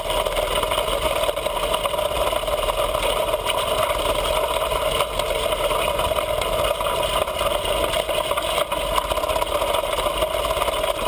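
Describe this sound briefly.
Mini bike's small engine running at a steady, even pitch while riding over a grass track.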